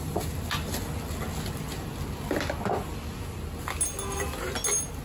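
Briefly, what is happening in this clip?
Irregular knocks and clicks of hard plastic parts and small hardware being handled and fitted together while a children's electric ride-on motorbike is assembled.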